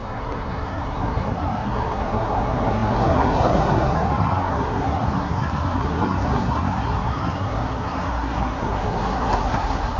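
Traffic on a rain-wet street: cars passing with a tyre hiss that swells to a peak about three and a half seconds in and again near the end, over a low, gusting rumble of wind on the microphone.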